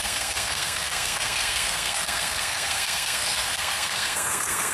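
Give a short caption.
OO gauge model trains running on the layout track: a steady running noise of small motors and wheels on the rails.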